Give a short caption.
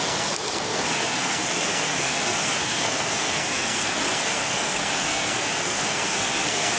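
Waterfall cascading over rocks.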